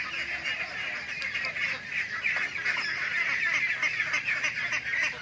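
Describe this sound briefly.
A large flock of young laying ducks calling all together: a dense, unbroken chorus of many short overlapping calls.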